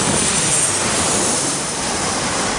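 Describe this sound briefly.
Boeing 737 jet airliner on final approach passing low overhead, its engines running with a loud roar and a high whine that slides down in pitch as it goes over. Wind buffets the microphone.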